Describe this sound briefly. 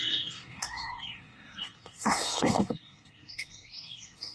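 Hand-eating sounds: fingers working rice in a steel bowl.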